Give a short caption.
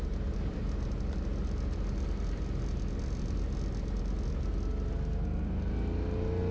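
Porsche 911's flat-six engine running steadily from inside the cabin while driving through shallow floodwater, a strong low drone under a wash of road and water noise.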